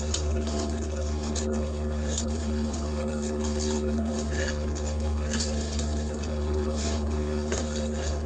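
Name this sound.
paper folding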